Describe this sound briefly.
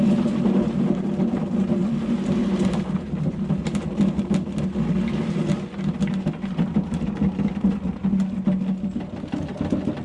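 Electric turnip chopper running with a steady hum as the last turnip scraps are pushed through its blades.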